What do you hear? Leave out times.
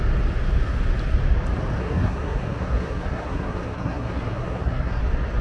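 A heavy diesel engine running steadily, its sound mostly low and deep.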